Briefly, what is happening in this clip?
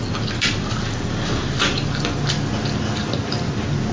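Wet, close-up eating sounds of a sauce-covered seafood boil: chewing and squishing.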